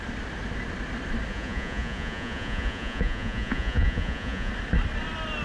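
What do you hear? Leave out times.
City street traffic noise, a steady rumble of cars.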